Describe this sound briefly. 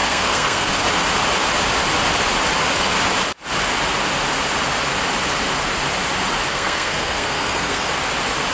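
Heavy rain falling steadily, a constant dense hiss.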